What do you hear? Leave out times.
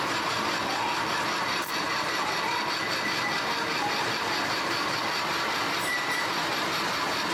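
Metal lathe running steadily while a cutting tool turns the steel end of a crankshaft, an even machine noise with a faint steady whine.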